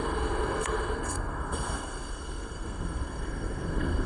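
EN57 electric multiple unit moving along the platform: a steady low rumble with a faint motor hum that fades after the first second. One sharp click about a second in.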